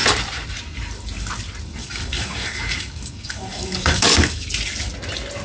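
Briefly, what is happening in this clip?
Water running from a garden hose over jamun fruit in a plastic colander and a steel bucket. Several sharp knocks and clanks come through it.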